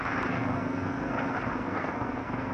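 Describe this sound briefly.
Suzuki DR650's single-cylinder four-stroke engine running at a steady, moderate pace while the motorcycle rides a gravel road, with wind and road noise underneath.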